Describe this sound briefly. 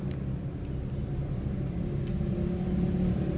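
Steady low engine-like rumble running throughout, swelling and easing a little, with a few faint light clicks.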